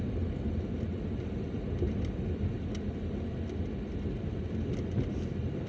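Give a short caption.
Steady low rumble of a car on the move, heard from inside the cabin.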